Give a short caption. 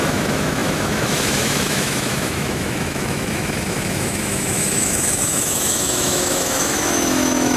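Cars running at highway speed: a steady engine drone under heavy wind and road rush.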